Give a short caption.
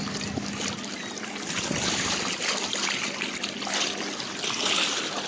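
Wind on the microphone and choppy lake water lapping at the shore, over a steady low hum.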